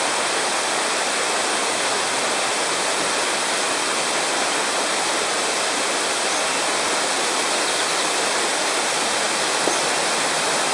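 Steady, even outdoor ambient hiss with no distinct events apart from one faint click near the end.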